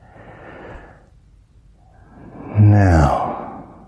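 A man breathing audibly: a soft breath in, then about two seconds in a long out-breath that turns into a voiced sigh, falling in pitch and fading away.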